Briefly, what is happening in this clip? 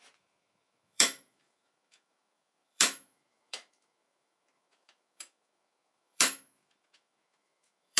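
Hammer blows on the top die of a blacksmith's guillotine tool, driving its butcher dies into a red-hot mild steel bar to set in the shoulder of a tenon.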